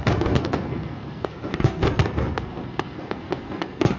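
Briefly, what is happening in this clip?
Fireworks display going off: a rapid, continuous stream of bangs and crackles.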